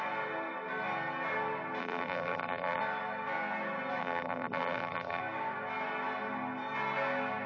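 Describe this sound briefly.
Five church bells (bells 2, 4, 5, 6 and 8, tuned a°, c♯′, e′, f♯′ and a′) swing-ringing together, their strikes overlapping in a steady, unbroken peal that calls to Vespers.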